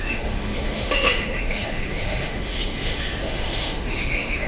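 Steady high-pitched insect trilling, with scattered short bird chirps over it.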